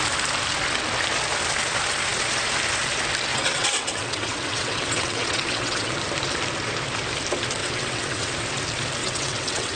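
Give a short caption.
Hot oil sizzling steadily as battered chicken pieces deep-fry, over a steady low rumble, with a few sharp clicks.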